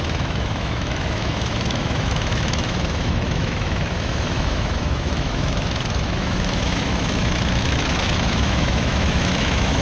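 A pack of racing kart engines buzzing together at a distance, a steady blended drone with no single engine standing out. It gets a little louder near the end as the karts come closer.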